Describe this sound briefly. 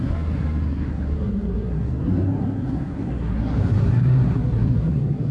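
Mercedes-AMG GT prototypes' twin-turbo V8 engines running as the cars drive on snow, the engine note shifting with the throttle.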